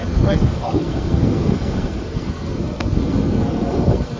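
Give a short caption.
Wind buffeting the microphone.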